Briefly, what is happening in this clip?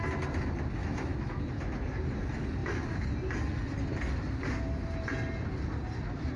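Freight train hopper wagons rolling slowly past close by: a steady low rumble with occasional clacks of wheels over rail joints.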